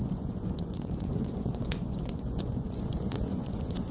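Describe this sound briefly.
Wood campfire of split logs burning: frequent irregular crackles and sharp pops over a steady low noise of the flames.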